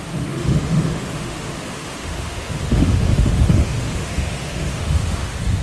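Strong wind gusting through heavy, wind-driven rain: a steady rushing hiss with low rumbling surges as the gusts come, the strongest about three seconds in.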